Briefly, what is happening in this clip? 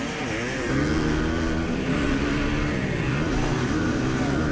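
A 1981 Yamaha YZ250's two-stroke engine revving hard, its pitch climbing and dropping again and again as the bike is ridden through a motocross race.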